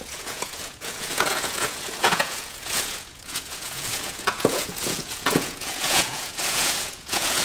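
Packing material crinkling and rustling in irregular bursts as a new mini drill press is unpacked from its box.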